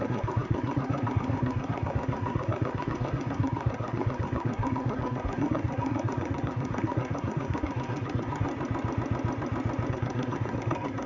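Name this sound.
motorcycle engine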